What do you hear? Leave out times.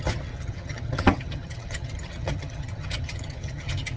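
Scattered small clicks and taps of small metal nuts and screws being handled and threaded on by hand at a laptop's plastic hinge mount, a few sharper clicks standing out, over a low steady hum.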